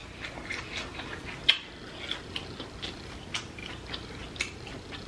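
A person chewing food with the mouth closed: irregular wet smacks and clicks, about a dozen of them, the strongest about one and a half seconds in.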